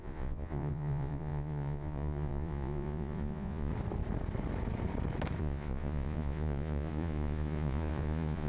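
BMW E36 drift car's engine heard from a camera mounted on its body, climbing slowly in pitch for a few seconds. About three and a half seconds in, it gives way to a steady rushing noise of wind and tyres.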